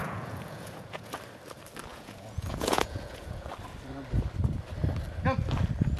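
The echo of a rifle shot rolling away and dying out over the first second, followed by faint rustling and footsteps with a single sharp crack about three seconds in.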